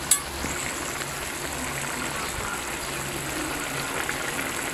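Duck pieces sizzling in a wok on the stove: a steady, even hiss, with one sharp click about a third of a second in.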